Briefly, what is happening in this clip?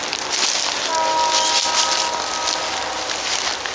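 Footsteps crunching on dry straw mulch, with the rustle of a cloth frost cover being handled and a plastic cloche being lifted off a plant.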